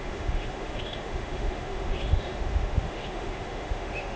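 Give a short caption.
Eastern wild turkey poults, three days old, peeping: short, high chirps that rise in pitch, scattered irregularly and sometimes coming in quick runs. Faint low thumps sound underneath.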